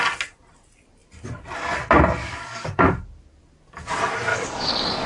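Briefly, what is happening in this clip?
A cordless drill-driver whirring in short bursts as screws go into pine bed-frame planks, with two sharp knocks of wood.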